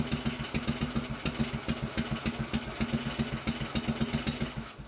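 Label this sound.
motorcycle engine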